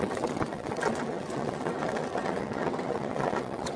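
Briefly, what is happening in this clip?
Monotype XV ice yacht sailing at speed: a steady rushing, grinding noise of its runners on the ice and of the wind, with scattered clicks and knocks from the hull and rigging.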